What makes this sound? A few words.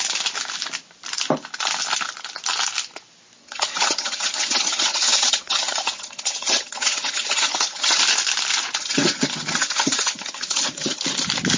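plastic wrapper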